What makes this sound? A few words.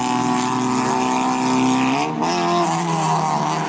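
race car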